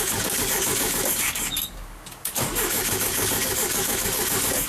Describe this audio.
1970 VW Bug Engine Cranking
Using a Zoom H2n to record the sound of my 1970 VW Beetle as I started it. It hadn't been started in a couple of months and needed extra cranking.
Bug, engine, starting, VW